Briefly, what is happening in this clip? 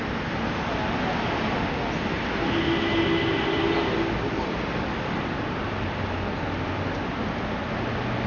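Busy city street ambience.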